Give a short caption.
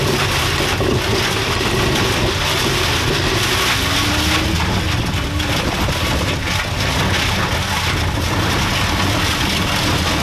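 Honda CBR600 motorcycle engine running hard to drive a giant homemade blender's two-foot blades, which smash a motorcycle crash helmet. A steady engine note sits under a continuous crunching clatter of shattering plastic, with the pitch rising briefly a few times.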